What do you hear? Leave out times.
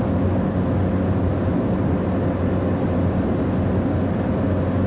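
Aircraft engines and airflow heard from inside the cabin: a steady drone with a low hum, as the plane descends on approach to land.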